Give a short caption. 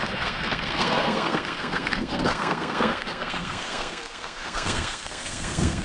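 Mountain bike rolling fast down a loose gravel and stone trail: a continuous rushing crunch of tyres over the stones, with irregular clatter and knocks from the bike over the rough ground.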